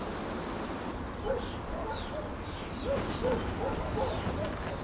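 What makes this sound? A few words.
bird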